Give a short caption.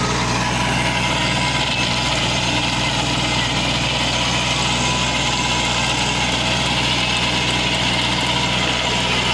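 Kubota NeoStar A211N 21 hp compact tractor's three-cylinder diesel engine running steadily under load while it drives an earthing-up implement through the soil.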